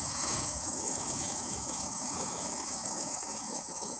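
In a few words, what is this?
water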